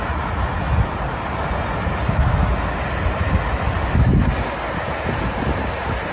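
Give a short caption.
Wind buffeting the microphone in uneven low gusts.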